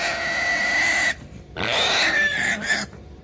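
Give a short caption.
A piglet squeals in four long, shrill squeals with short breaks between them. It is held down on the ground while being castrated.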